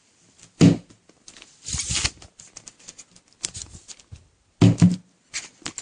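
Shrink-wrapped hardcover book handled on a plastic-covered table: a sharp knock about half a second in, a brief rustle of plastic wrap around two seconds, another knock about four and a half seconds in, and small taps and clicks in between.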